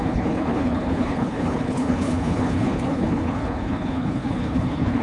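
Running noise inside a JR East E231-series electric commuter train refitted with renewed traction equipment: a loud, steady rumble of the car on the rails with a constant hum underneath.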